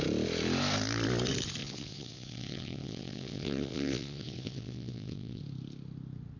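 Husqvarna 701 single-cylinder motorcycle passing close at speed, loud for under two seconds, then riding away with two quick revs about three and a half seconds in. The engine fades into the distance until the sound cuts off suddenly near the end.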